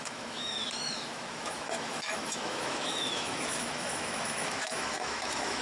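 A few sharp clicks and knocks from hands and tools working inside a mixing desk's metal chassis, the loudest about two and four and a half seconds in. Between them come several short, high, arched chirps, like a bird's, over a steady background hiss.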